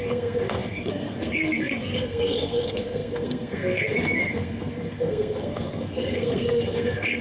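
House crows and common mynas calling around a feeding tub: short calls about one and a half seconds in, again about three and a half seconds in and near the end, with a couple of sharp taps and a faint low wavering tone underneath.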